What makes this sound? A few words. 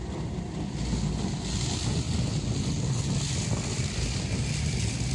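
tram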